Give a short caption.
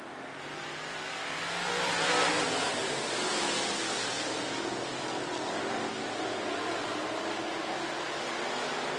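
A field of dirt-track stock cars and trucks racing by under power, their engines mixing into one loud noise.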